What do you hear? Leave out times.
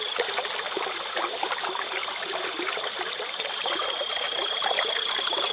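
Shallow river water trickling and babbling steadily, with a constant high-pitched whine running through it that shifts slightly in pitch a few times.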